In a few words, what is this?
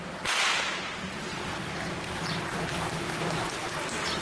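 bicycles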